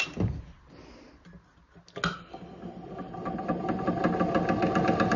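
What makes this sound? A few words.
siren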